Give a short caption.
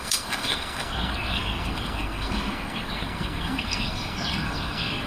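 Camping gear being handled.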